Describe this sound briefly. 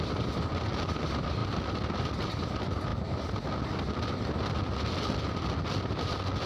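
Steady running noise of a train at about 75 km/h, heard at the open window of a moving local train: wheels on rails and wind, with a steady high-pitched whine throughout.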